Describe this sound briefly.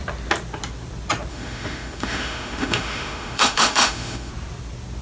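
Handling of a makeup brush and eyeshadow palette: scattered light clicks and knocks.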